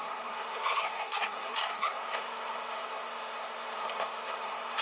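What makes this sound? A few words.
scissors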